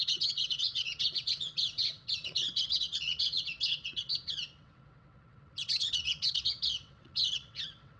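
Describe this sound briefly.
White-eye (pleci) singing.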